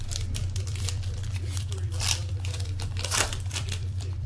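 Foil wrapper of a trading-card pack being torn open and crinkled by hand, a run of sharp crackles with two louder rips, a little past two seconds in and again about a second later.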